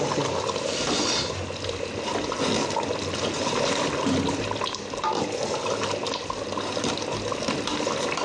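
Potato and pea curry boiling hard in a metal pot, bubbling and popping with many small clicks, while a metal ladle stirs it; the watery gravy is being cooked down to thicken.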